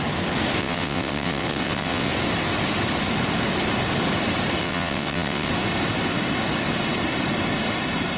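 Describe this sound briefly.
Waterfall and river rapids rushing.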